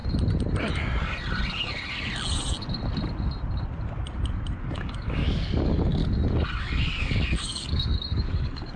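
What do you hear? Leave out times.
Spinning reel's drag buzzing and gears clicking in repeated bursts while a large fish is fought on a heavily bent rod.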